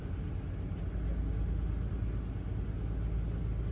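A boat's engine running steadily: a loud, low, even rumble.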